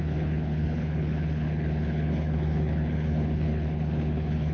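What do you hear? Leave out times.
Cessna 152's four-cylinder Lycoming engine and propeller droning steadily in flight, heard inside the cabin.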